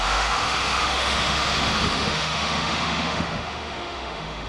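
Diesel engine of an International 4300 flatbed work truck pulling away. It swells about a third of a second in, then fades as the truck moves off.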